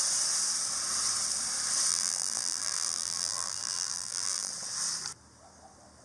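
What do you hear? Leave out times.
Water poured into a hot kadai of potatoes fried in oil and spices, sizzling and hissing loudly with steam as it hits the pan.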